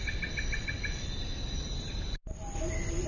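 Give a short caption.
Forest insect chorus: several steady high-pitched trills and a rapid pulsing chirp.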